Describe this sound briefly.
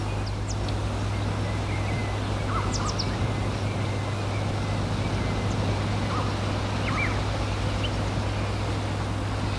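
Small birds chirping and twittering in the background: many short, high chirps scattered throughout, over a steady low hum.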